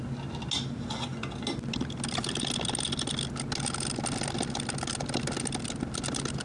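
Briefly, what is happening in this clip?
Screwdriver driving steel stator bolts into an aluminium engine side cover by hand: light irregular metal clicks, ticks and scraping.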